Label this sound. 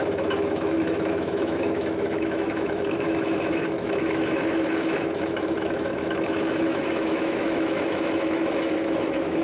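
drill press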